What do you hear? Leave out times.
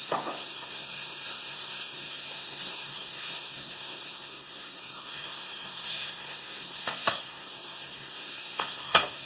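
Diced calabresa sausage sizzling in a frying pan with sautéed tomato, onion and garlic, stirred with a silicone spatula.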